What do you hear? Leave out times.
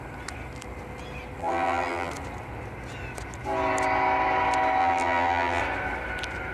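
A Norfolk Southern freight locomotive's multi-chime air horn sounds three blasts.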